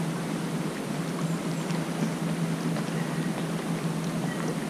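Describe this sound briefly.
Steady open-air seashore ambience of wind and shallow water.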